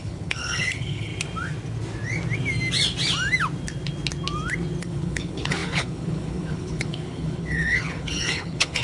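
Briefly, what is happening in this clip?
Indian ringneck parakeets chirping and squawking in short, rising calls, scattered through the whole stretch among sharp clicks, over a steady low hum.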